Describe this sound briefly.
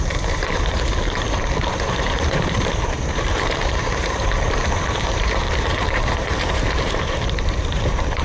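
Bicycle tyres rolling over a gravel trail: a steady crunching hiss peppered with small clicks and pops from the stones.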